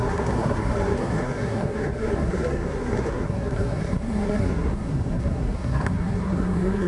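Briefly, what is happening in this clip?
Yamaha XJ6 inline-four motorcycle engine through an open, straight-piped exhaust, pulling hard at highway speed.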